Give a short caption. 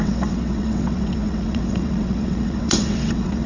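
A few faint plastic handling ticks.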